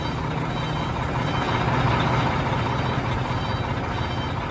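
Diesel box truck engine running with a steady low rumble as the truck moves slowly.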